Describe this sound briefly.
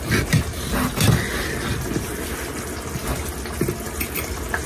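A chef's knife cutting lengthwise through a cooked spaghetti squash on a ceramic plate, with a few light knocks and clinks of the knife and plate.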